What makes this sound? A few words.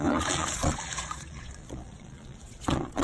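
running water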